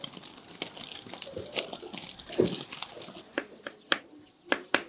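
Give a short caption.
Meat skewers grilling over hot charcoal: irregular crackles and pops from the embers and sizzling meat.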